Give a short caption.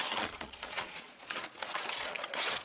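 A cardboard toy box being opened by hand and its plastic tray slid out.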